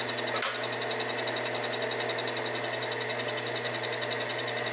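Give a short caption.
Benchtop mini lathe running steadily with a motor hum and whine while aluminium spacers are deburred in the chuck.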